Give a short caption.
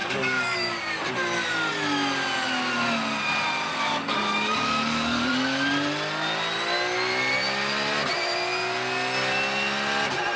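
Porsche 992 GT3 Cup car's 4.0-litre flat-six racing engine at full race pace, heard from inside the cockpit.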